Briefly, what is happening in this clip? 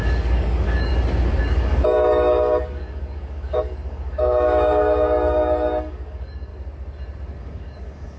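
Departing MBTA diesel passenger locomotive (an MPI HSP46) running loud as it accelerates past.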